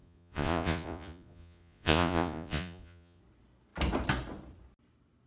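A small rubber basketball hitting a Spalding NBA Breakaway 180 over-the-door hoop. Each shot bangs the backboard and rim against the door with a loud thud that rattles and dies away over about a second. There are about four shots, a second or two apart, some with a quick second knock, and they stop abruptly near the end.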